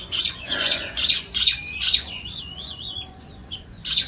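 Caged birds calling: a run of sharp, high squawks about two or three a second, then a wavering whistled trill, and two more squawks near the end.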